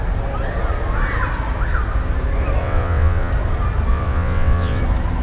the little sanctuary with its now dense vegetation was an access point for fuel tanks before, signs still remind that smoking is not allowed with a range of 15m. ambience with sounds from the nearby swimming bath.
(Sony PCM D50, DPA4060)